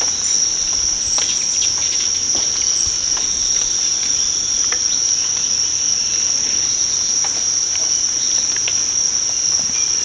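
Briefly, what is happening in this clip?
A continuous insect chorus: one high, steady drone with no break.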